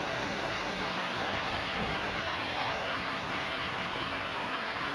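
Pacific Ocean surf breaking on a rocky beach, heard as a steady, unbroken wash of waves with a low rumble beneath.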